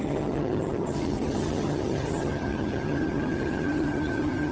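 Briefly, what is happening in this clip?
Sydney Trains Tangara double-deck electric train pulling into an underground station platform, echoing off the tiled walls. A heavy rumble of its approach comes first.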